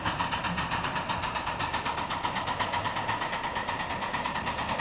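Ride-on miniature live-steam locomotive running past, its exhaust chuffing in quick, even beats, about five or six a second.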